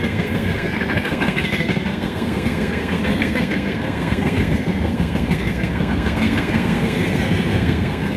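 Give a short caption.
Freight train wagons rolling past at speed: a continuous heavy rumble of steel wheels on the rails, with repeated clicks and knocks as the wheels cross rail joints.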